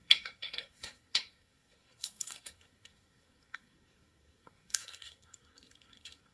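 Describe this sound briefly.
Scattered sharp clicks and taps of a small hard plastic snack tub being handled, its flip-top lid clicking, with a short dry rustle as fingers dig into the dried shredded green papaya inside.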